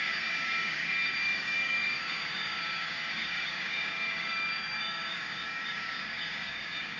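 Model train running on the layout track: a steady whine with a few high tones over wheel noise, slowly fading.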